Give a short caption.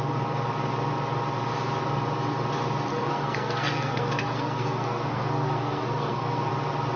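A steady mechanical hum throughout, with a few faint light clicks and plastic rustles as thin scroll saw blades are handled out of their plastic packets.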